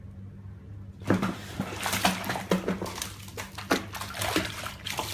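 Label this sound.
water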